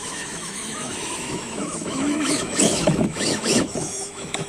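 Electric motor and gears of a radio-controlled crawler truck whining as it climbs over tree roots and dirt. The whine rises and falls in pitch with the throttle from about halfway through.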